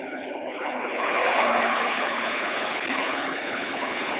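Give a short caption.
Truck cab noise while driving: steady engine and road noise.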